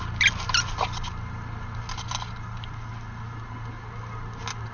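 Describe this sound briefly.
Light clicks and taps of wooden coloured pencils being handled on a wooden table, with a coloured pencil scratching on sketchbook paper.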